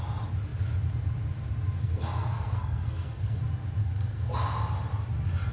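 A man breathing hard with exertion during weighted squats: a sharp, hissing breath about every two and a half seconds, one per rep. A steady low hum runs underneath.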